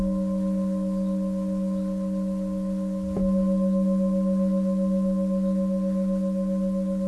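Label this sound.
singing bowl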